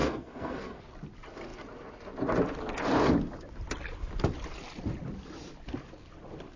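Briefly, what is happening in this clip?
Scattered knocks and clunks in a small aluminium boat.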